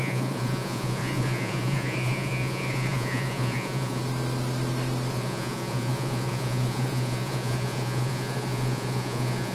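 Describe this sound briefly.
Steady drone of heavy machinery running, with an even hiss over it and no change in pace.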